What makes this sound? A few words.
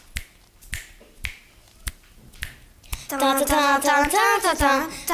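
singing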